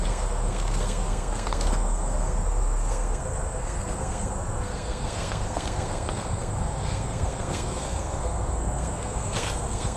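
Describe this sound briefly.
Footsteps through dry leaf litter and sticks on a forest floor, with scattered sharp crunches and snaps, over a steady low rumble on the microphone.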